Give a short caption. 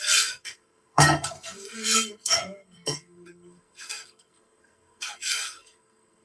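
Metal poles of a telescopic clothes rack clinking and clattering against each other and their fittings as they are handled and fitted together: a string of separate sharp clinks.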